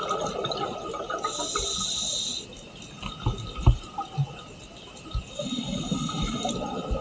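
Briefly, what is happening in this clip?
Scuba diver breathing on a regulator, played at double speed: hissing inhalations through the demand valve alternate with rushes of exhaled bubbles over several breaths. A faint steady whine runs underneath.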